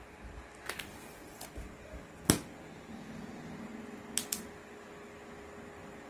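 Bagged comic books being handled and swapped on a wooden table: a few faint clicks and taps of the plastic sleeves and board edges, the sharpest nearly two and a half seconds in and a quick pair about four seconds in.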